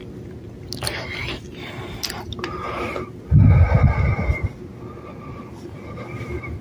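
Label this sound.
breath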